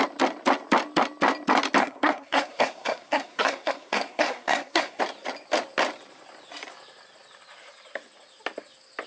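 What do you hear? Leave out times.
Two cleavers chopping raw pork into mince on a wooden cutting board. A few separate knocks come first.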